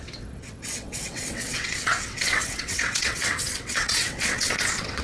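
Quick, irregular scratchy strokes from a hand working over a large paper stencil, several a second, starting about half a second in.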